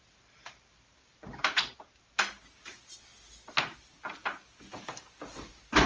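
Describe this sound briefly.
A hinged screenprinting frame and paper being handled: a string of light knocks and rustles.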